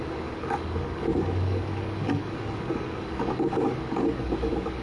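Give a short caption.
Irregular small clicks and taps of a metal loom pick and fingers against the plastic pegs of a knitting loom as loops are lifted over and knitted off, over a steady low hum.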